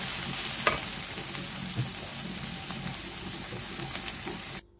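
Potato and carrot bhaji sizzling in a frying pan while a spatula stirs and scrapes it, with a sharp click about a second in. The sizzle cuts off suddenly near the end.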